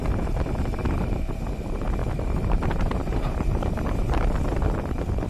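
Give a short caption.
Mahindra 595 DI tractor's diesel engine working hard under a heavily loaded trolley, enough to lift its front wheels.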